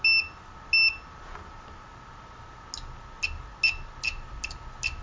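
Extech EX430 multimeter's beeper: two short beeps about a second apart as its button is pressed. Then, from about three seconds in, a quick run of clicks and brief chirps, about three a second, as the probe tips are tapped together in continuity mode. The continuity beeper responds fast and does not latch.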